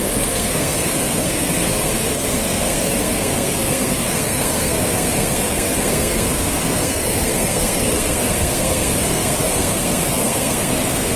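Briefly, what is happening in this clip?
Water pouring over a river weir: a steady, even rush of falling water with the fast current running through it.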